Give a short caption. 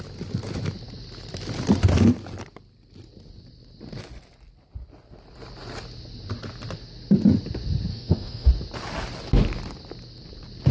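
Kitchen handling noises: scattered knocks and clicks.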